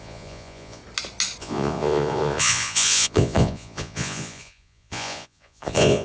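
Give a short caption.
Kitchen sounds in quick cuts.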